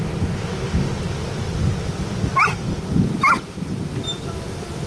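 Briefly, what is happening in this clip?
Wind buffeting the microphone: a steady low rumble with irregular gusty bumps.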